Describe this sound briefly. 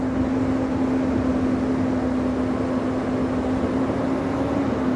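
Lorry engine heard from the cab while pulling away up a ferry ramp.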